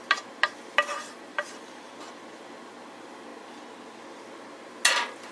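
Cookware clinking as a nonstick skillet and wooden spoon knock against a glass casserole dish while zucchini noodles are scraped in: four short ringing clinks in the first second and a half, then one louder clink about five seconds in.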